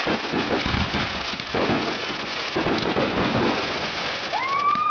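Fireworks going off in quick succession: a rapid string of bangs over crackling, with a whistle that rises and then holds steady near the end.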